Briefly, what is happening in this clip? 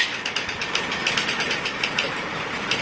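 Black treadle sewing machine stitching cloth in short runs.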